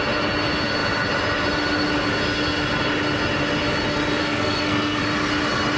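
Boeing KC-46 tanker taxiing close past, its turbofan engines at taxi power: a steady loud rush of jet noise with several held whining tones over it.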